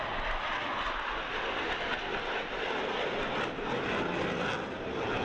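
Military jet flying past, its engine noise loud and steady, easing slightly about four and a half seconds in.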